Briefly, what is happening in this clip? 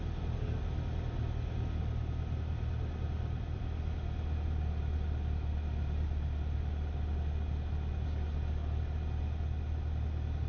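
Cessna 172's piston engine and propeller droning steadily, heard inside the cabin in flight.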